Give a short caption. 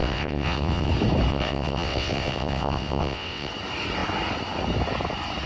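F-16 fighter jet's engine heard from a distance as the jet rolls along the runway.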